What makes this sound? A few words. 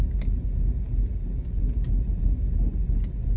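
plastic packaging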